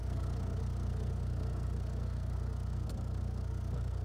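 15-inch SLAPZ Audio Oblivion D4 car subwoofer playing a 30 Hz test tone at high power from a 5,000-watt amp: a loud, steady, deep drone with a buzzy layer of overtones that starts suddenly. The tone is the frequency test used to measure the sub's impedance rise and wattage.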